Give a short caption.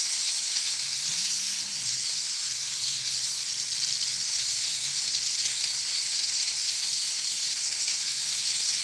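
Murrel (snakehead) fish steaks shallow-frying in hot oil.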